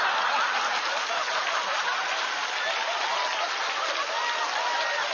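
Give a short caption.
Studio audience applauding and laughing, breaking out suddenly and holding steady and loud.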